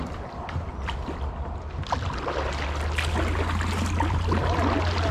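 Kayak paddling on calm water: paddle blades dipping and splashing, and water dripping and gurgling off the blades. A steady low rumble underneath grows louder about halfway through.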